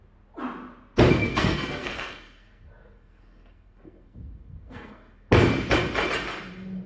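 A loaded barbell with bumper plates is dropped twice onto rubber gym flooring between lifts, about four seconds apart. Each drop lands with a heavy thud and a clattering metallic rattle of the plates and collars that rings on briefly.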